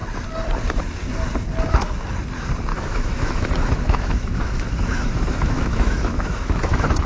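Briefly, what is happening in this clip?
Mountain bike riding fast down a dirt downhill trail: a steady rolling rumble from the tyres and bike, with occasional sharp knocks as it hits rough ground.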